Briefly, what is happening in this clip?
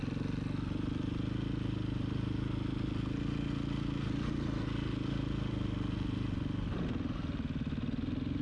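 KTM 450 single-cylinder four-stroke dirt bike engine running under way, its pitch rising and falling with the throttle.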